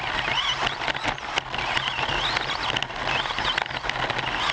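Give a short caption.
RC short course buggy driving hard on a dirt track, heard from inside its body shell: its motor and drivetrain whine up and down with the throttle over a constant rattle and tyre noise, broken by frequent knocks from bumps, jumps and landings.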